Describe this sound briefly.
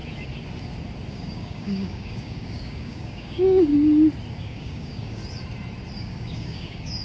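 Outdoor park ambience.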